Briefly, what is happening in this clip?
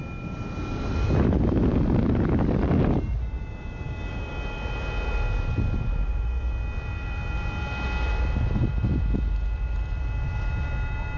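XC Tracer Maxx paragliding variometer sounding a long steady tone that sags slightly in pitch.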